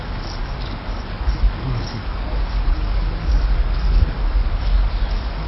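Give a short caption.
Outdoor ambience: a steady low rumble with scattered faint, short, high chirps like insects.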